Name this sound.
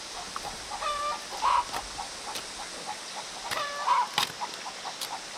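chicken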